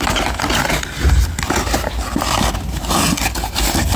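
Hands opening the tuck flap of a small paperboard LED bulb box: a run of irregular card scrapes, rustles and small clicks.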